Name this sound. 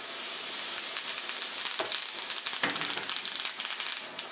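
sizzling butter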